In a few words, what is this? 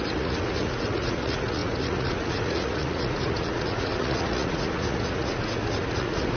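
pencil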